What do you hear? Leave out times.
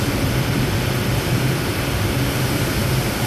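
TIG welding arc on steel tubing: a steady hiss with a low hum underneath, unbroken throughout. The arc is running on bare metal cleaned on a sanding belt, where the puddle stays stable and under control.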